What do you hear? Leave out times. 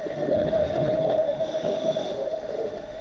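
Scuba diver breathing through a regulator underwater.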